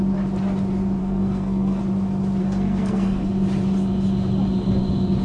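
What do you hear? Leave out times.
Tram running, heard from on board: a steady low hum over rumble.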